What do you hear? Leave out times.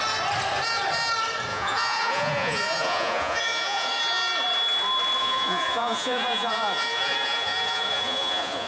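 Handball game sounds in an echoing sports hall: the ball bounces on the hardwood court while players and spectators shout and chatter.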